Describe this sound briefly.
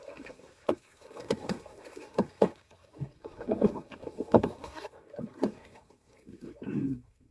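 Irregular knocks and clicks of hands and fishing tackle against a small boat's hull and gunwale, over the low rumble of the boat at sea.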